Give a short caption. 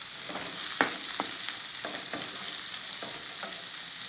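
Cubed green papaya and onion frying in oil in a metal pan, a steady sizzle, while a spatula stirs them, scraping and tapping against the pan several times.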